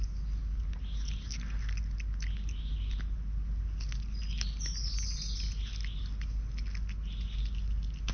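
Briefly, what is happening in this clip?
Small forest birds calling.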